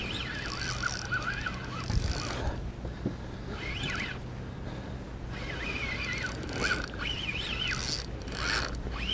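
Savage Gear SG8 4000 FD spinning reel being cranked in spells, a whirring with a wavering whine, as a hooked fish is reeled in on a bent rod.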